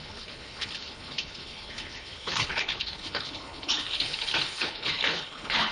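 Door latches and handles clicking and rattling as an outer storm door and then the front door with a brass lever handle are opened: a few sharp clicks about two seconds in, then a busier run of clicks and rattles from about three and a half seconds in.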